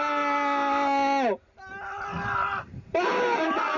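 A man's excited, drawn-out shout, held at one pitch for about a second and a half, then, after a quieter gap, another loud shout starting about three seconds in, falling in pitch.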